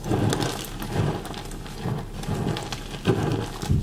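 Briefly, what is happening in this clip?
Dyed, pasted blocks of chalk being crunched close to the microphone: repeated, irregular crisp crunches and crumbling, with a few louder cracks. The chalk has turned crunchy and dusty rather than soft.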